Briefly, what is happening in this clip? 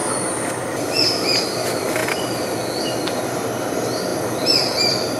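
Forest ambience: a steady high insect buzz.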